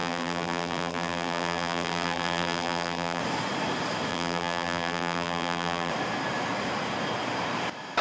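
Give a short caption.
F-35 Lightning II jet engine (a single F135 turbofan) whining steadily as the jet taxis, high whistling tones over a rushing noise.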